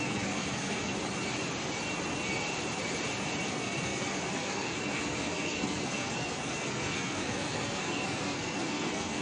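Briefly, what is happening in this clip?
Cable extrusion line and factory machinery running steadily: a constant loud hiss and hum with a faint high, steady whine.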